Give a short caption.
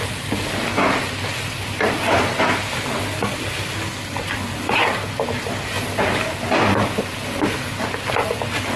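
Wooden spatula stirring and turning sliced bitter gourd in a frying pan, with frequent irregular knocks and scrapes against the pan over a steady low sizzle of the vegetables sautéing.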